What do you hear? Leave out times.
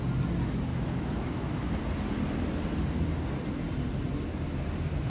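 Road traffic on the street running steadily, with one vehicle passing louder.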